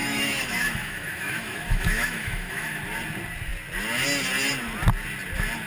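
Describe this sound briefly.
Two-stroke twin engine of a 2006 Ski-Doo MXZ-X 440 snowmobile revving up and off over and over as it races, heard from the rider's helmet.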